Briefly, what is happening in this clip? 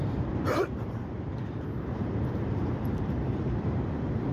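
Steady low rumble of a long CSX freight train's cars rolling over a steel truss bridge.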